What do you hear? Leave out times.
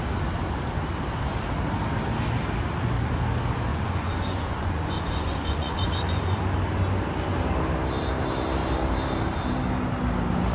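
Steady city traffic noise.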